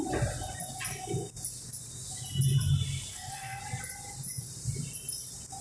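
Chalkboard being wiped clean with a duster: soft, uneven rubbing and a few light knocks against the board. Several faint, drawn-out calls sound in the background.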